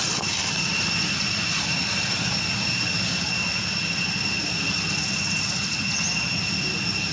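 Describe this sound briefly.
Insects droning steadily, a continuous high-pitched whine over a faint low background rumble.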